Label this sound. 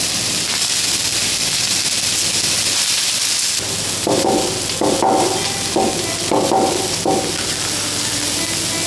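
griddle sizzle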